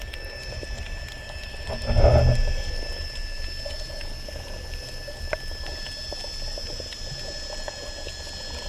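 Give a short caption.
Underwater sound picked up by a submerged camera.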